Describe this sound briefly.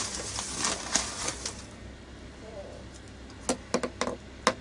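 Adhesive packing tape pulled off the roll with several short rasping rips, torn off and pressed down while wrapping a knife handle to seal its gaps for resin.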